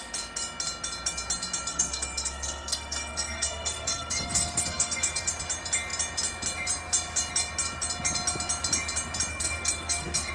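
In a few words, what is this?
train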